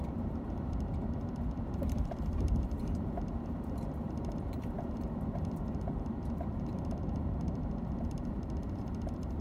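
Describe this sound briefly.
Steady low rumble of a car driving at speed, tyre and engine noise heard from inside the cabin.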